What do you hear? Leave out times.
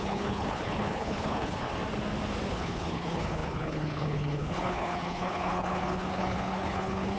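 BAC Mono's four-cylinder engine heard onboard at speed.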